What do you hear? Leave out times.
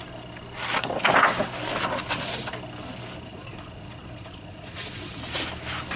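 Paper pages of a coloring book turned by hand.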